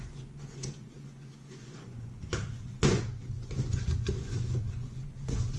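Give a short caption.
Long cardboard shipping box being handled and pried open: scattered knocks, taps and scrapes of cardboard.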